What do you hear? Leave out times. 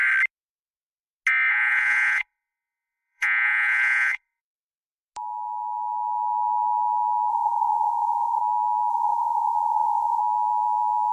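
Emergency Alert System broadcast: three short buzzy bursts of SAME header data.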